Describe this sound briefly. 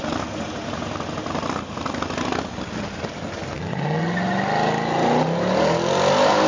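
Mercedes-Benz C-Class saloon's engine pulling away and accelerating.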